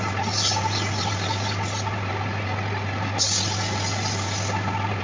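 Wood lathe running with a steady low hum while sandpaper is held against the spinning wooden goblet, adding a rough hiss that grows brighter for a moment about half a second in and again after three seconds.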